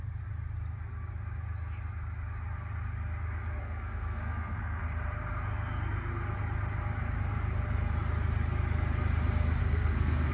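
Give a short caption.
Norfolk Southern freight train approaching.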